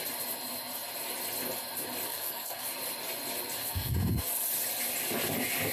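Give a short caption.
Hot water from a hand-held shower spraying steadily onto a potted succulent garden, a continuous hiss and splash on the leaves and tiles.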